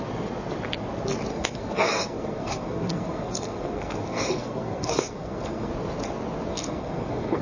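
Close-miked biting and chewing of a large cream puff with a crisp, crumbly top, with many small crackling crunches. The loudest crunches come at bites about one and a half, four and five seconds in.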